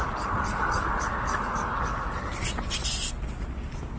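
Scratchy rustling and handling noise from a handheld phone microphone rubbing against clothing, a steady hiss fading over the first few seconds and a short burst of hiss about three seconds in.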